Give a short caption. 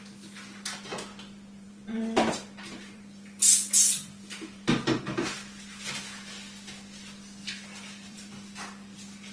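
Groceries and containers being handled in an open fridge.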